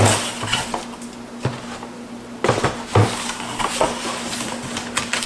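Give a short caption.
Cardboard box flaps and a plastic bag rustling and crinkling as a boxed generator is unpacked, with scattered knocks and thumps as the box is tipped over and the generator is pulled out of it.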